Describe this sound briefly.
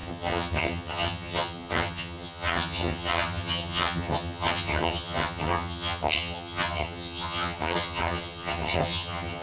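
Dry chalk being bitten and chewed close to the microphone.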